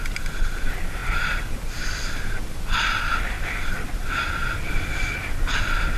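Riding a bicycle on a paved path: a steady low wind and tyre rumble on the microphone, with short hissing bursts about once a second.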